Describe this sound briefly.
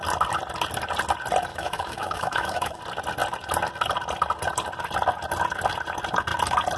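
A thin stream of tap water running from a kitchen faucet into a stainless steel sink, splashing and pattering steadily.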